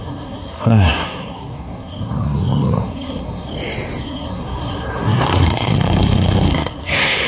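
A man's low, throaty breathing sounds. A short one comes about half a second in and a long, loud snore-like one comes about five and a half seconds in, followed by a rustle. Insects chirp steadily in the background.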